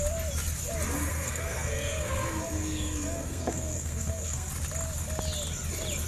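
A flock of domestic pigeons cooing: short, low, arched coos follow one another about twice a second and overlap, with a steady high hiss behind them.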